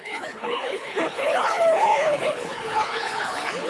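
Several people talking at once in indistinct chatter, with no single clear voice.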